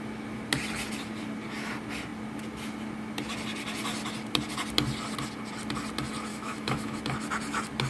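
A stylus nib scratching across the textured surface of a graphics tablet in short drawing strokes, faint, with light ticks where the pen touches down.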